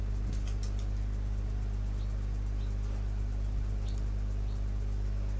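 Steady low electrical hum on the recording, with a few faint clicks.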